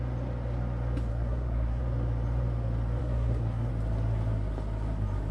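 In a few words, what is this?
chicken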